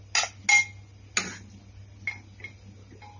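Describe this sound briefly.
A steel spoon clinking against the rim of an aluminium pot and against a plate while boiled gatte are lifted out.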